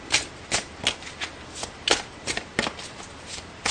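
Tarot cards being shuffled by hand: a string of short, irregular slaps and clicks, two to four a second.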